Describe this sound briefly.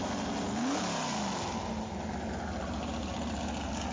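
Built big-block Chevrolet V8 with a wild cam idling through open side-pipe exhaust in a 1973 Corvette.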